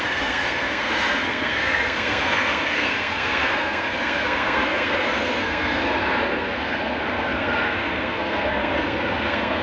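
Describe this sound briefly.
Bombardier Learjet 60's two rear-mounted Pratt & Whitney Canada PW305A turbofans at takeoff power through the takeoff roll and lift-off. A steady, loud jet noise with a high whine that gradually dulls as the jet draws away.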